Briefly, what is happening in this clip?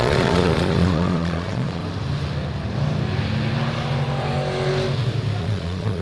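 Stock car engines racing on a dirt oval, with several cars running together and the engine note rising and falling as they go around.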